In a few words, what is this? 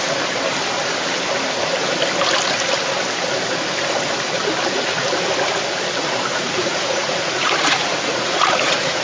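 stream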